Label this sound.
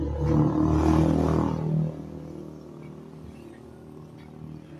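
vehicle engine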